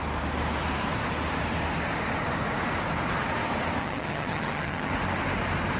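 Steady city street traffic: a continuous rumble and hiss of passing motor vehicles.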